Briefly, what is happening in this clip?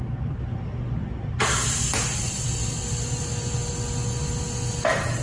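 TIG welder tack-welding a stainless steel exhaust header.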